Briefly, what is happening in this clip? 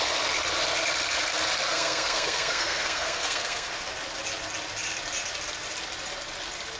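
Bassett-Lowke Enterprise live-steam O-gauge locomotive and its tin coaches running on tin track.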